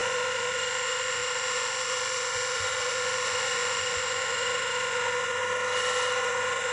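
DICK bench grinder running with a steady hum and whine while an axe blade is held against its paste-charged felt wheel for honing.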